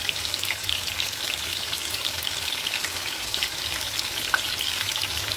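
Marinated chicken pieces frying in hot oil in a pan: a steady sizzle with fine, rapid crackling.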